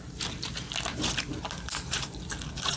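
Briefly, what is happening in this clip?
Glossy slime being pressed and squished by hand on a table: irregular sticky clicks and pops as the fingers push in and pull away.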